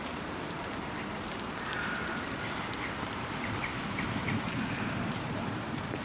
Recorded under an umbrella from above up on the hill.
Light rain.
Tech Note : Sony PCM-D100 internal microphones, wide position.